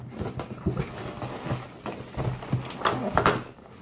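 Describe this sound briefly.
A cardboard shipping box being opened and rummaged through by hand: flaps handled and packing inside rustling, with scattered knocks and scrapes.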